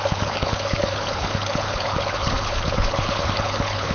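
Garden water feature: water pouring from a wooden box spout in several thin streams onto stones in a small rock-lined pool, a steady splashing trickle.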